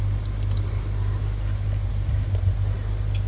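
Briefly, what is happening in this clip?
A steady low background rumble, unbroken and even, with a few faint ticks.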